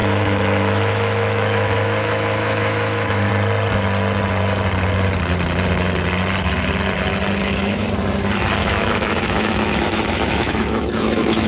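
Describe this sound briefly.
Nitro-burning Top Fuel drag motorcycle engine running at a loud, steady idle.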